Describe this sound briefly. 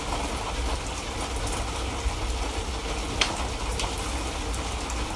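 Light rain falling steadily, an even patter with scattered single drop ticks, over a low steady rumble.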